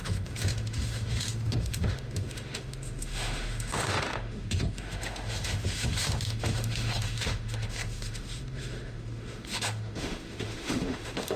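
Metal hardware clinking and knocking: washers and wheel pins being handled and set down on the steel bed of a garden dump cart. The knocks come at irregular intervals, the loudest about three and a half seconds in, over a steady low hum.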